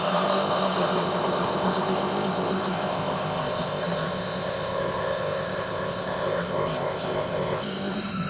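Tricopter's three electric motors and propellers whining steadily in flight. The pitch wavers about six and a half seconds in, then steps up near the end as the throttle changes.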